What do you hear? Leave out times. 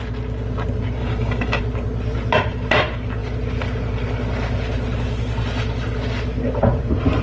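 A man eating a toasted grilled cheese sandwich and handling a napkin and a drink can.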